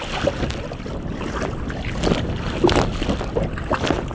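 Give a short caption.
Lake water splashing and slapping against the bow of a moving kayak in a light chop, in irregular bursts, with wind buffeting the microphone.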